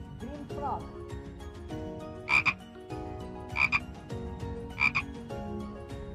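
Frog croaking: three loud calls about a second and a half apart, each a quick double croak.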